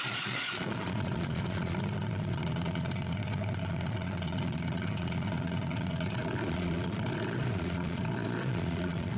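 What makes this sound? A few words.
motorcycle engine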